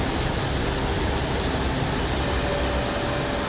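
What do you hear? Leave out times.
Fast-flowing floodwater rushing past, a steady, even noise that stays the same throughout.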